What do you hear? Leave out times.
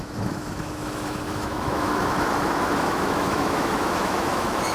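Wind noise on a roof-mounted action camera's microphone over the car's steady road and engine noise in slow town traffic.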